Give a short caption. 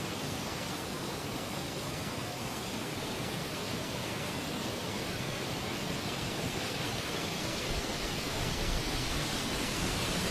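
Steady rushing hiss of noise. It swells louder.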